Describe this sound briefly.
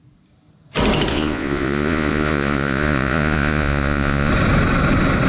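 Metal lathe switching on and spinning up to about 1400 rpm, with a camera and glow sticks in its chuck.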